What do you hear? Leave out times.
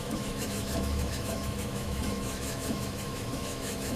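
Home-built 3D printer running a print: its stepper motors give a steady whine at a few fixed pitches over the constant hiss of its cooling fans, with faint regular ticking.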